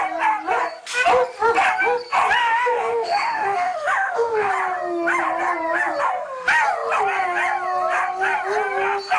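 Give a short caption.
Central Asian Shepherd (Alabai) adult and puppies howling in chorus along to a mobile phone: one lower voice holding long notes while several higher puppy voices waver and yip over it, without a break.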